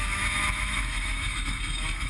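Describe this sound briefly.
Dirt-track race car engine running hard, heard from inside the stripped cockpit. Its revs rise and fall over and over as the driver gets on and off the throttle, under constant wind and road noise.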